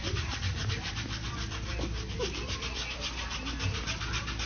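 Quick, even rasping strokes of scrubbing on skin during a pedicure, over a steady low hum.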